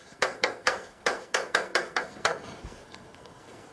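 Chalk writing on a blackboard: a quick run of sharp taps as the chalk strikes the board, about four a second, thinning out to a few faint ones after about two and a half seconds.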